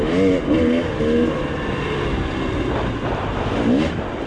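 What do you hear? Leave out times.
KTM two-stroke dirt bike engine under way on a trail.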